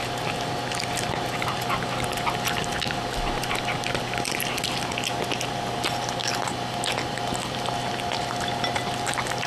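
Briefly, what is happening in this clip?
A cream poodle eating soft, wet food from a bowl right at the microphone: irregular chewing, lip-smacking and lapping clicks.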